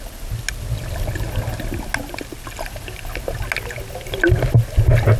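Muffled underwater water sound picked up by a submerged action camera: a faint low rumble with scattered sharp clicks. About four seconds in it turns into louder low thumps and gurgling as swimmers' fins churn the water near the camera.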